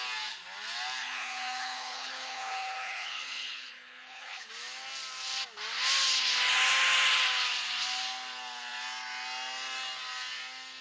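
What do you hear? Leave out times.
Polaris 800 Dragon RMK snowmobile's two-stroke twin engine revving up and down repeatedly as the sled carves through deep powder.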